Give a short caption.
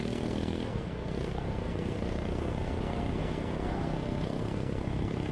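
Engine and road noise of a moving vehicle, with a steady low wind rumble on the microphone.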